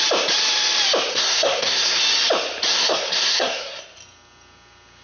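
Pneumatic sheet-metal shears cutting aluminum diamond plate: the air motor and blades run with a loud hiss of exhaust air in a string of short runs. They stop about three and a half seconds in.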